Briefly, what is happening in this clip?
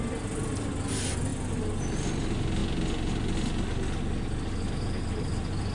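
Scania OmniLink CL94UB city bus running, heard on board as a steady low engine drone.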